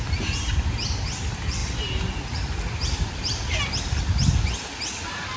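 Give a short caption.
Birds chirping.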